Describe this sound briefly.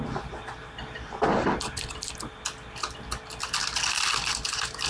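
Baseball cards being handled and sorted by hand: irregular clicks and snaps of cards being flicked and shuffled.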